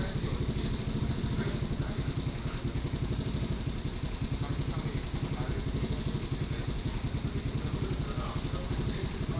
塘岐村, Beigan Township - In the Street
In the Street, A small village
福建省, Mainland - Taiwan Border